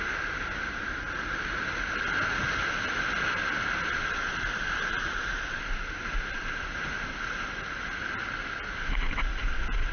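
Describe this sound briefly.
Waves washing against jetty rocks and wind, picked up by a GoPro, as a steady rushing background.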